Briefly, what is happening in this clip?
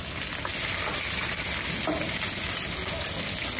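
Six eggs frying in butter in a pan.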